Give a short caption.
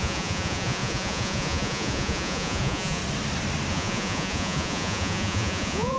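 Sgwd yr Eira waterfall in heavy flow, heard at close range from the ledge behind its falling curtain of water: a loud, steady rush.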